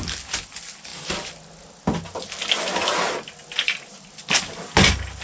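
Wooden model-kit parts being handled on a workbench: a bundle of wooden strips set down and a clear plastic pack of fittings moved about, giving crinkling plastic and several knocks, the loudest about four and a half seconds in.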